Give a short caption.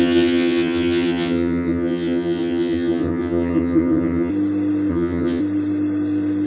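Steady hum of a JUKI industrial sewing machine's running motor, with fabric rustling at times as it is turned and worked by hand at the needle.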